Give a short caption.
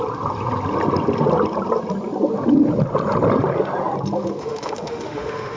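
Scuba diver's regulator breathing heard underwater.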